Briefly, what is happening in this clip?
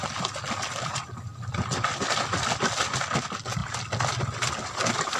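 Liquid goat-manure fertilizer sloshing inside a plastic jerry can as it is shaken by hand to mix the ingredients, with a few short breaks.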